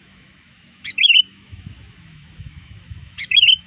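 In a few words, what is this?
bulbul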